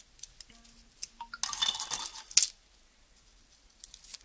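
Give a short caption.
Craft supplies being handled on a tabletop.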